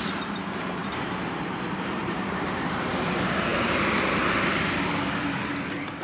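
Steady road-traffic noise with a hum, swelling as a vehicle goes by about three and a half seconds in; near the end a quick cluster of sharp knocks is the loudest sound.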